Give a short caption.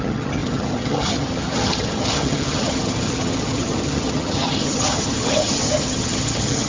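A metal spoon clicks against a steel mixing bowl as shredded cabbage, carrot and ham are stirred with egg.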